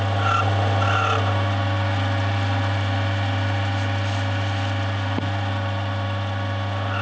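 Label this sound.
lathe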